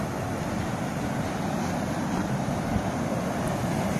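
Small waterfall and rapids rushing steadily over rock ledges: a continuous, even wash of falling water.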